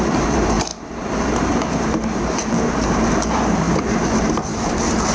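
Cardboard mobile phone box handled and knocked against a wooden tabletop: several short taps and knocks at irregular intervals over a steady background hum.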